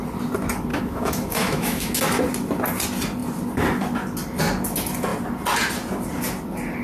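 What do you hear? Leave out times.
Irregular clicks, taps and knocks of hard plastic as a Nescafé Dolce Gusto Genio S capsule coffee machine and its clear water tank are handled and fitted in place, over a steady low hum.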